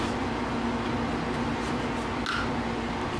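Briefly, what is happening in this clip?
Scattered clicks, knocks and rustles of an inline skate and its frame being handled and worked on with a hex key while the frame bolts are undone.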